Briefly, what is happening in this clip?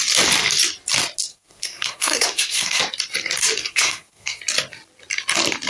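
Crinkly plastic packet rustling in irregular bursts as a bundle of sketch pens is handled and slid into it.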